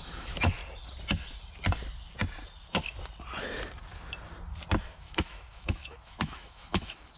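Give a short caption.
Prandi German-type hatchet chopping into a thin wooden pole.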